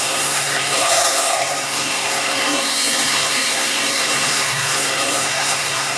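Cordless handheld sander running steadily against a 3/16-inch metal toe plate: an even motor hum under the hiss of the pad on the metal.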